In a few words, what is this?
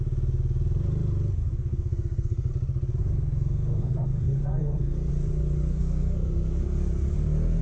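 motorcycle engine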